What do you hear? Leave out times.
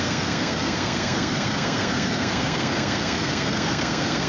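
Kiutaköngäs rapids and waterfall on the Oulanka River: fast water rushing, loud and steady with no let-up.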